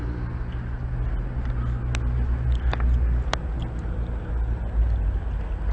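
Steady low outdoor rumble on the camera's microphone, with a few short sharp clicks about two, two and a half and three and a half seconds in.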